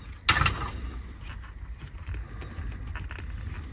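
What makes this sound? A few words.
handling small parts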